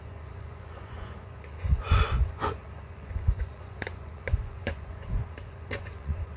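A metal pick scraping and tapping on a Huawei P20 lite's display frame while old adhesive is picked off, making short sharp clicks about every half second from three and a half seconds in. A louder soft rustle comes about one and a half seconds in.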